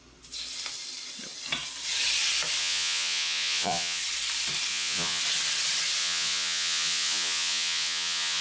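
Raw shrimp frying in a hot pan: a faint sizzle grows into a steady, loud sizzle about one and a half seconds in as the shrimp go into the fat. A few light knocks of utensil or shrimp against the pan come through it.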